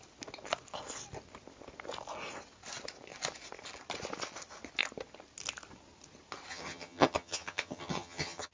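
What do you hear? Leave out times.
Close-miked eating sounds: wet chewing and mouth noises with many small, sharp crunches from a soft layered cake with a crumbly topping.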